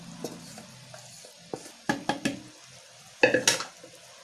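A steel cooking vessel knocking and scraping against a mixer-grinder jar as cooked raw mango pulp is tipped in: a few separate knocks, with the loudest cluster about three and a half seconds in.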